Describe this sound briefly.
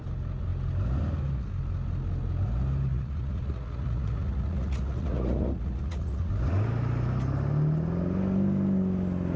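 Ford F-250's 7.3-litre Powerstroke turbodiesel V8 revving hard as the truck spins its wheels sliding on grass.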